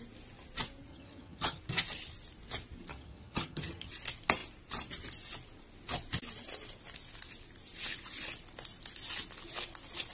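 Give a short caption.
Slime being kneaded, folded and stretched by hand with clay worked into it: a run of irregular sticky crackles and little pops.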